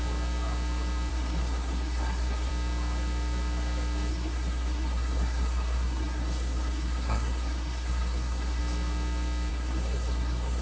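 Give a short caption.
Steady electrical mains hum on the audio feed, a low buzz with a row of even overtones and faint hiss, unchanging throughout.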